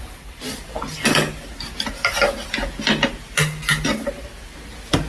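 A handful of light, sharp clicks and taps at irregular intervals as hands handle a disposable glove and tableware.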